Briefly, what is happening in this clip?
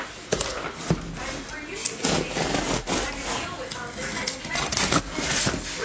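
A corrugated cardboard shipping case being opened and unpacked by hand: irregular scrapes, knocks and rustling of cardboard.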